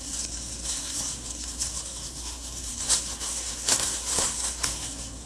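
Thin clear plastic packaging crinkling and rustling as it is handled and pulled open, with irregular louder crackles, the strongest about three and three and a half seconds in.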